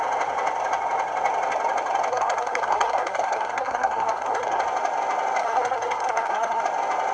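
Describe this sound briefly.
Class 37 diesel engine sound (English Electric V12) from a DCC sound decoder, played through the 25x25x7 megabass speaker fitted in a Bachmann OO gauge Class 37 model as it runs, a steady engine note growing slowly louder.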